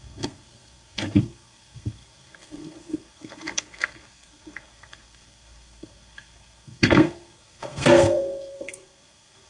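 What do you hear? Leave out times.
Water running from a tap.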